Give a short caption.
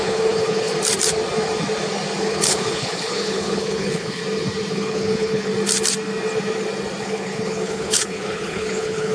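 Airbus A320neo's Pratt & Whitney PW1100G geared turbofans running at taxi power: a steady whine over a low rumble.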